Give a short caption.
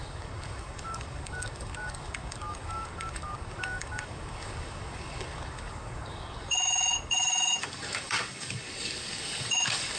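A mobile phone keypad beeps about a dozen times as a number is dialled, over a low outdoor rumble.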